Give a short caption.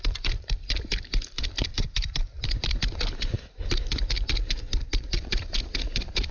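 Close scraping and crunching on snow-covered ice.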